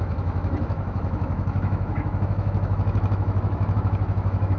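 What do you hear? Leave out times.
Ursus C-330's two-cylinder air-cooled diesel running steadily under load with a fast pulsing beat, pulling a three-furrow plough, heard from inside the cab.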